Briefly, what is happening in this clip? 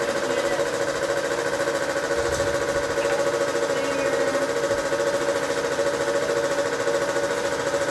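A small motor running with a steady, fast-pulsing hum.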